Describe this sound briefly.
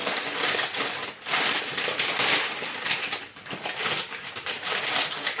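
Paper and clear cellophane flower wrapping rustling and crinkling as the bouquets are unwrapped and handled, in irregular spells with brief pauses.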